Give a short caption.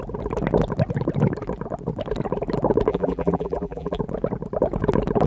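Water boiling.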